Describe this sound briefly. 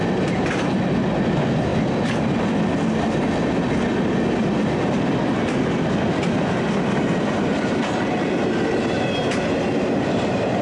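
Long freight train of boxcars and double-stack container well cars rolling past at speed: a loud, steady rumble with the wheels clattering over rail joints.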